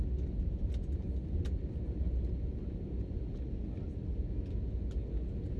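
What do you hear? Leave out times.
Cabin noise of an Airbus A320-family airliner on its landing roll: a heavy, steady low rumble from the wheels on the runway and the engines.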